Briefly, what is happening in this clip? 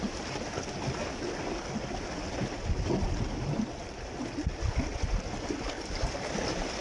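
Small sea waves washing and splashing against shore rocks, a steady wash with scattered light knocks and clicks.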